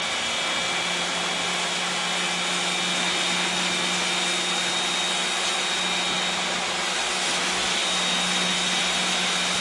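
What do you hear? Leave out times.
A motor-driven machine running steadily: a constant low hum under a wide, even hiss.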